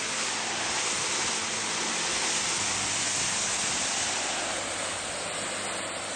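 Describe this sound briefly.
Briggs & Stratton 2,000 PSI electric pressure washer spraying: a steady loud hiss of the high-pressure water jet.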